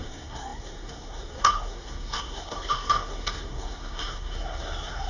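Irregular sharp metal clicks and knocks from a Honda Tornado's front fork leg being handled while its damper rod is fitted inside the tube.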